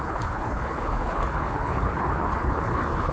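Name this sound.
ambient noise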